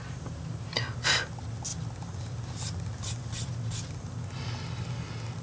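Dry watercolor pencil scratching on mixed media paper in a few short strokes: the loudest about a second in, then four quick ones around two and a half to three and a half seconds in, over a low steady hum.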